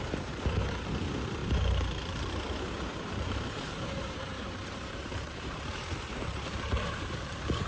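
Kubota M6040 tractor's four-cylinder diesel engine running steadily under load while its front dozer blade pushes soil, with a few short, sharp knocks through it.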